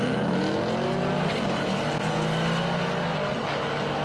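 Two drag cars launching from a standing start and accelerating hard down the quarter mile, their engine notes rising through the gears with shifts about one and three seconds in.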